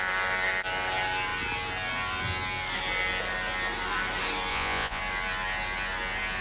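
Electric hair clipper buzzing steadily as it cuts through hair, with two very short breaks about one and five seconds in.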